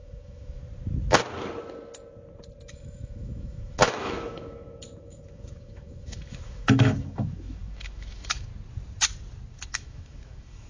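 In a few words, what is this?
pistol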